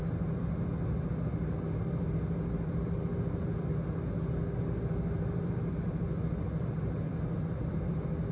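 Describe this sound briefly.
Steady cabin noise inside an Airbus A319 airliner in flight: the drone of its turbofan engines and the rush of air past the fuselage, with a steady low hum.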